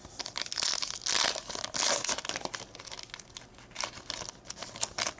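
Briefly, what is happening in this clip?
Trading-card pack wrapper being torn open.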